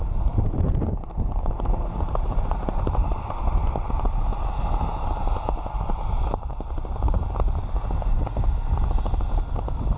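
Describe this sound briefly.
Wind buffeting the microphone in a steady low rumble, with many quick flapping knocks.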